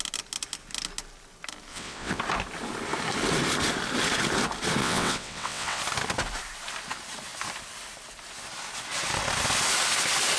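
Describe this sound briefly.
A sleeping bag and bedding rustling as they are handled and spread out, in several spells with quieter gaps between.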